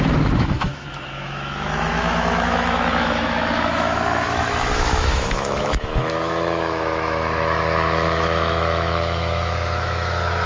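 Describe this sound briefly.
Paramotor engine idling behind its propeller, its pitch rising slowly and later dropping back as the throttle changes.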